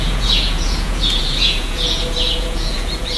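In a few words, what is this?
cockatiel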